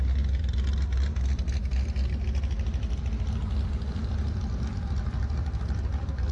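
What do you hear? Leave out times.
A car engine idling steadily at a low, even pitch.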